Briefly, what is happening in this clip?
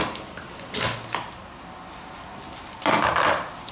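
Scattered light clicks and taps of kitchen things being handled while tart dough is pressed into pans.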